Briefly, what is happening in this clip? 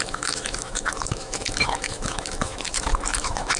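A corgi chewing and crunching raw food, with irregular crunches and wet chewing.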